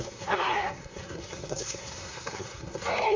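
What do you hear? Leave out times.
Wind buffeting the microphone over the rush of choppy water.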